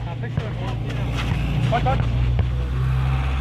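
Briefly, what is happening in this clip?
Futnet ball being kicked back and forth and bouncing on a clay court, heard as irregular sharp knocks through the rally.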